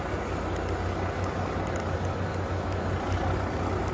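A boat's engine running steadily with a low hum, under a wash of noise.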